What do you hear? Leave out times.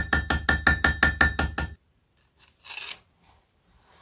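Small hammer tapping quickly on a copper pin set through a reindeer antler sheath tip, peening it over against a steel anvil rail. First comes a softer run of taps.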